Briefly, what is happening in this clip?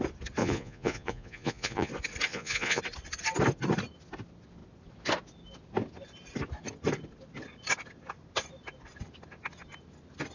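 Hand tools and metal lamp parts clinking and knocking on a plywood worktable as a table lamp is taken apart for scrap.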